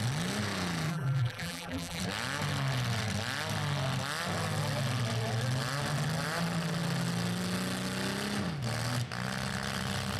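Demolition derby cars' engines revving over a steady low idle, the pitch repeatedly climbing and falling. One engine holds a high rev for a couple of seconds near the end, then drops back.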